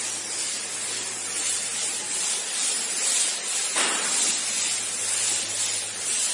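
Chalkboard duster rubbing over a chalkboard, wiping off chalk in repeated swishing strokes, over a steady low electrical hum and hiss.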